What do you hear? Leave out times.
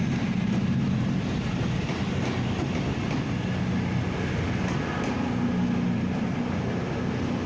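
Virgin Trains Class 221 Super Voyager diesel multiple unit running into the platform, its underfloor diesel engines droning steadily under the rumble of the moving train.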